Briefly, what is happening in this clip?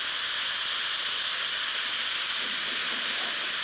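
Steam hissing steadily from a 4-8-2 steam tender locomotive standing with its coal train.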